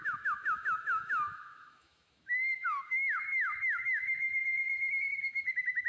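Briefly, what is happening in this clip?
White-rumped shama singing in bursts: fast trills of repeated notes and rising whistled phrases, with short pauses between.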